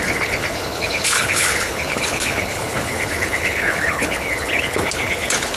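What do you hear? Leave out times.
Dry reed stalks rustling and knocking together as they are handled and bound to a reed wall with wire, with scattered sharp clicks and a few louder rustling bursts.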